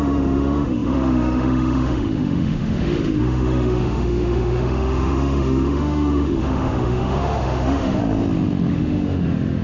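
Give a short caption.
Dirt bike engine being ridden on a motocross track, revving up and easing off over and over.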